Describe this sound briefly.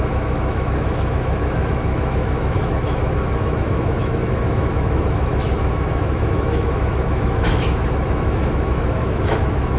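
Inside a NovaBus LFS CNG city bus: the Cummins ISL-G 8.9 L six-cylinder natural-gas engine runs steadily with a few clicks and knocks.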